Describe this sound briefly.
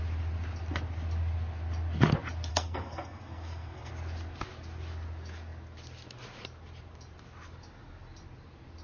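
Handling noise from objects being moved about on a work table.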